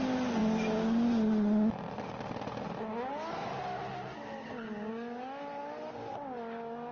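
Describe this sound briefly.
Audi Sport quattro rally car's turbocharged five-cylinder engine running hard on snow, its pitch held high with short dips as the throttle is lifted. This is the loudest part.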